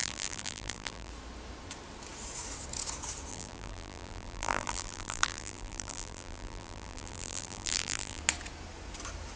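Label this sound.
paper pages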